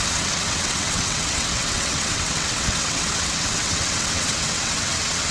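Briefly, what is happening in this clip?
Fountain water spilling over a stone rim and splashing below, a steady, even splashing without a break.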